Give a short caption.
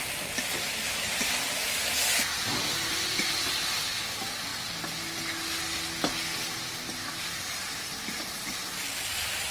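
Onion-tomato masala sizzling in mustard oil in a metal kadai, with a steady frying hiss that swells a few times as it is stirred. A flat metal spatula scrapes and taps against the pan now and then.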